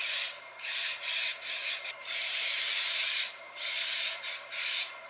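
Aerosol can of Kiwi Protect All waterproofer spraying onto ice skate boots in a series of short hissing bursts, with one longer spray of about a second and a half in the middle.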